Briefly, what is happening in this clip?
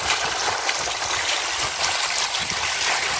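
Wind and choppy lake water lapping at the shore, a steady rushing hiss.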